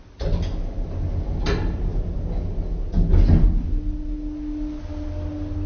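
Thyssen elevator's mechanism in operation: a run of sharp clicks and knocks, as from sliding doors and their lock, then a steady hum that sets in about three and a half seconds in.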